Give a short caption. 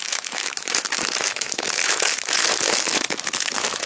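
Plastic packaging crinkled and scrunched by hand, a continuous dense crackle with a few brief pauses.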